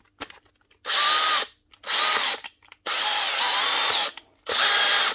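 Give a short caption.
DeWalt 18V XR brushless cordless drill's motor run in short trigger bursts, five in all.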